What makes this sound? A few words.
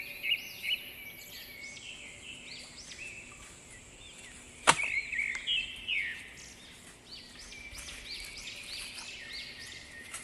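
bird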